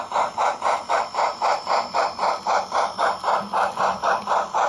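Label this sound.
model locomotive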